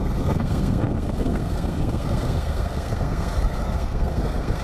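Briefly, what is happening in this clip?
Single-cylinder Weima diesel engine of a walk-behind rotary power weeder running steadily under load, its rear tines churning through soil.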